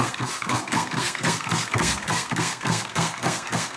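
Hand-held trigger spray bottle squirted rapidly over the hair, a quick regular run of spritzes about five a second.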